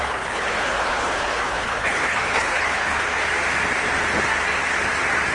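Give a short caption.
Steady noisy rush aboard a moving public transport boat on a river, over a low engine drone.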